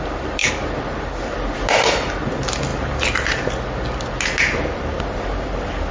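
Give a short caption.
Eggs being cracked open: a series of about six short, sharp taps and shell cracks, some in quick pairs.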